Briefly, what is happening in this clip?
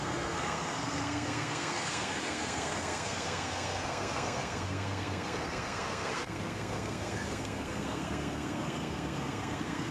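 Hybrid-electric city bus passing close by, its engine running over steady street traffic noise. Faint whines rise and fall in pitch.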